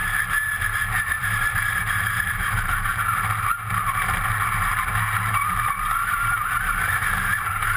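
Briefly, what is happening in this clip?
Rally car engine running hard, heard from inside the stripped, caged cabin, its revs rising and falling continuously as it is driven along a dirt stage.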